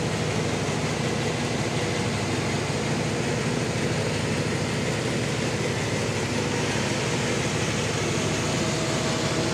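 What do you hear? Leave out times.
Band sawmill machinery running steadily, with an engine-like drone.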